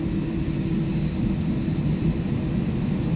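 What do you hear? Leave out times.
Steady cabin rumble of a British Airways Airbus A318 with CFM56-5 jet engines, heard inside the cabin as the jet taxis.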